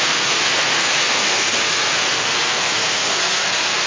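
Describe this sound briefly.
Heavy rain falling steadily, an even unbroken hiss, with water pouring off the edge of a roof.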